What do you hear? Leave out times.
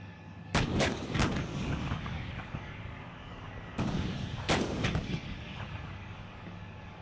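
M109 self-propelled howitzers firing.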